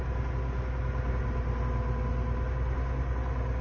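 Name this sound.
bulldozer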